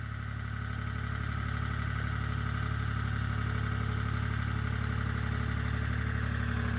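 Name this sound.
vehicle engine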